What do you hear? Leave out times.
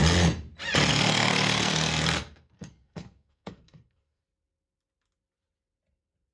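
DeWalt cordless impact driver driving 1¼-inch round-head screws into wood with a rapid hammering rattle, in several bursts.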